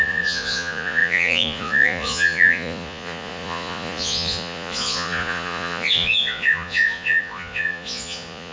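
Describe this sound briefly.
Caged white-rumped shamas (murai batu) singing without a break: varied whistled phrases, fast rattling trills and sharp clicking calls, one phrase following another.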